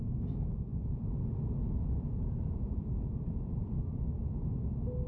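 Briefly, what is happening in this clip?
Cabin noise of an Airbus A330 climbing out after take-off: a steady, loud rumble and rush of its Rolls-Royce Trent 700 turbofans at climb power and of air streaming past the fuselage.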